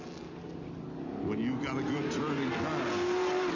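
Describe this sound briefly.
Sportsman stock car engines racing on a short oval, the engine note climbing and falling over and over as the cars power down the straights and lift for the turns.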